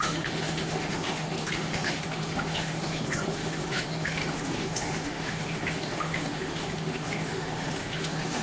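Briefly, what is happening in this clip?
Water running from a waterfall-style bathroom tap into a ceramic basin, splashing as hands are rubbed and rinsed under the stream.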